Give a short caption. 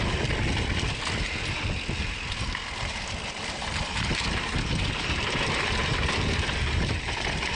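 Wind buffeting an action camera's microphone on a mountain bike descending a dirt singletrack, over the rolling of knobby tyres on dirt and the rattles and knocks of the bike over bumps.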